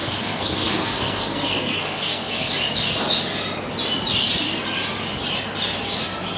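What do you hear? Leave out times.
Pigeon squab squeaking in a run of short, high cheeps while it is fed beak-to-beak by its parent, with wing fluttering.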